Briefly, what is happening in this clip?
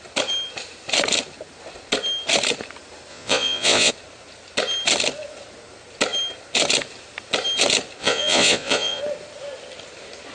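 Bursts of airsoft fire.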